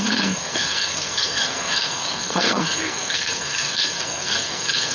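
Crickets and other insects calling: a steady high buzz with chirps pulsing about three times a second.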